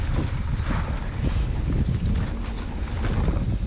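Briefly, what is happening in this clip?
Steady wind noise on the microphone over the low rumble of a mountain bike's tyres rolling fast on a grassy track, with a few brief knocks from bumps.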